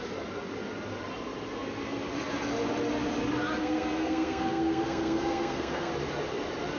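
New Medha EMU local train pulling away: its traction motors give a whine that climbs slowly in pitch as the train gathers speed, over the rumble of wheels on the rails. It grows louder about two and a half seconds in.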